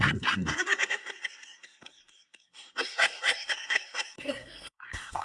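Laughter: a run of short, high giggles that pauses about two seconds in and then picks up again.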